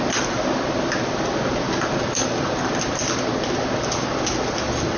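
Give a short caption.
Sparse, irregular light clicks and taps over near-silent room tone.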